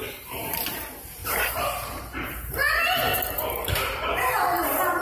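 Voices in a play room, with a young child's high, wavering vocal sound about two and a half seconds in.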